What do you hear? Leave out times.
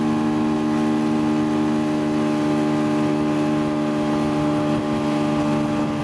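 Motorboat engine running steadily at towing speed, a continuous drone.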